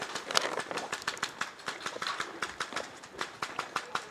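Footsteps crunching through dry leaf litter: a quick, irregular run of crackling steps.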